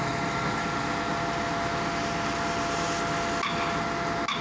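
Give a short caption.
Truck-mounted concrete boom pump running, a steady engine and hydraulic drone with a high whine, as it sucks the cleaning sponge back through its pipeline.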